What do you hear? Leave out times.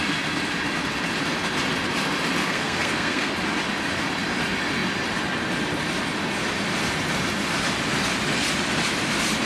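Freight cars rolling past close by, steel wheels clattering steadily over the rail joints.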